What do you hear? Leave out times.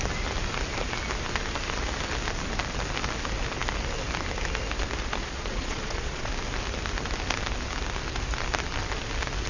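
Steady rain falling on leaves and a wet road, with scattered sharp drop hits close by and a low rumble underneath.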